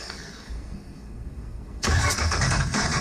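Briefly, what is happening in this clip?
Jeep 4.0 inline-six turned over by its starter motor for a compression test, without firing, in two bursts.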